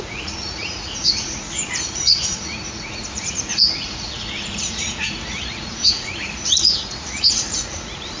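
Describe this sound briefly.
Small songbirds calling and singing.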